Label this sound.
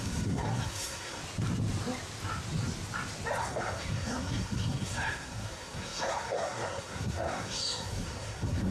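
bird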